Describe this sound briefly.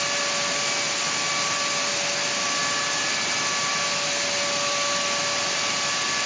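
Dust extraction machine running steadily: a constant rushing air noise with a steady high whine.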